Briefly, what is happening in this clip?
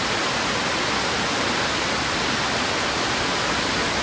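Twin Falls, a waterfall cascading down rock ledges, making a steady, even rush of falling water with no breaks or changes.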